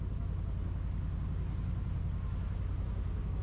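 Tour boat's engine running steadily, a low even drone.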